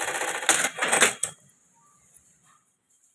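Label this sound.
sewing machine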